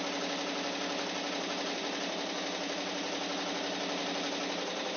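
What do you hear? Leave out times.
Barudan multi-needle embroidery machine stitching a logo onto a trucker cap, a steady fast clatter of needle strokes.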